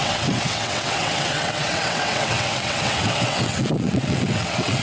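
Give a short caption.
Electric sheep-shearing handpiece on a flexible drive running steadily, its comb and cutter clipping through a sheep's fleece.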